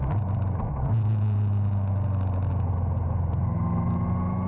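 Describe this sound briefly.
Suzuki GSX-R1000's inline-four engine heard from on board while riding.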